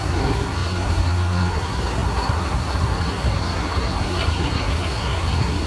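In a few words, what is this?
thunder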